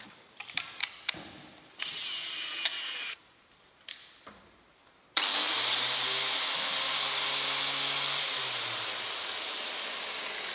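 Knocks and a short whir of a cordless drill-driver, then about halfway through a motor-driven machine starts abruptly and keeps running steadily, a loud hiss over a low hum.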